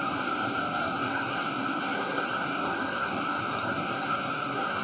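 Steady hiss of a noise test signal played through a large PA sound system, even in level and strongest in the upper mids. It cuts off abruptly just after the end.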